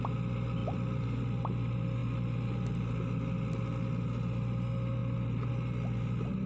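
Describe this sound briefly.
Sany SY55C mini excavator's diesel engine running steadily under work.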